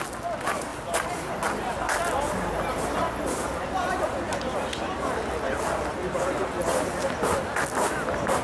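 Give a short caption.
Outdoor ambience of indistinct voices of people talking, with irregular sharp clicks and knocks throughout.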